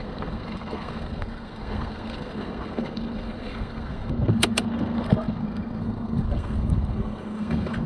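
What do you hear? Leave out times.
Ambience aboard a small open boat at sea: water sloshing against the hull and wind on the microphone, under a steady low hum.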